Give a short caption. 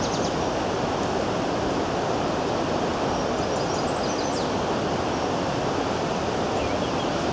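Steady rushing of a stream.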